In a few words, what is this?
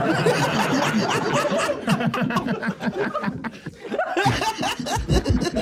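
laughter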